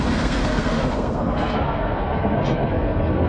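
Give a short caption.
CSX M403 manifest freight train's cars rolling past close by, a loud, steady rumble of steel wheels on rail.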